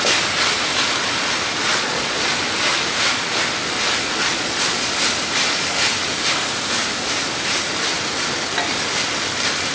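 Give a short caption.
Fried rice sizzling in a wok on high heat while a spatula stirs and scrapes it, a steady hiss with quick repeated scraping strokes.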